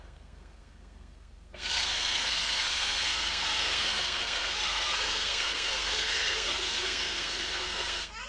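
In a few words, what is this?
hiss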